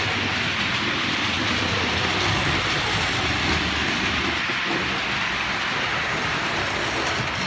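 OO gauge model trains running on the layout: a steady noise of small wheels on the rails and the locomotives' electric motors.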